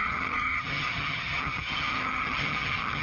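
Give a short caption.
Motocross dirt bike engine heard through a helmet-mounted camera while riding the track, revving hard in bursts of throttle and dropping back between them.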